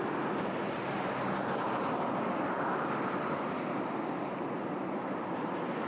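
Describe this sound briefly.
City street traffic: cars passing one after another, each swelling up and fading away over a steady road hum, with a couple of brief clicks.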